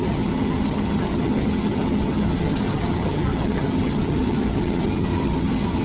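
Cabin noise of a Boeing 757-200 taxiing: a steady low rumble of the engines at taxi power and the wheels rolling over the taxiway, heard from inside the cabin. The rumble swells briefly about two and a half seconds in.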